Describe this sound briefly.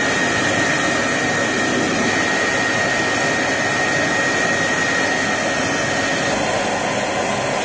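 Remington D3190 ionic hair dryer (2200 W) running.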